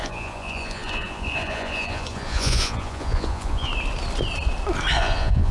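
Birds singing in woodland: thin high notes repeated in the first half, then short falling chirps. A brief rustle about halfway, and soft thuds of footfalls on the earth path building toward the end as the dogs run up.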